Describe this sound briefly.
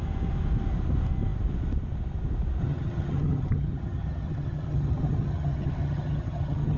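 A 4x4 driving over a dirt track, heard from a camera on its hood: a steady low rumble of the vehicle and wind on the microphone, with a faint whine that wavers up and down.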